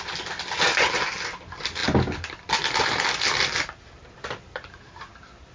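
Thin clear plastic packaging bag crinkling and rustling as a pair of doll shoes is pulled out of it; the crinkling stops about three and a half seconds in.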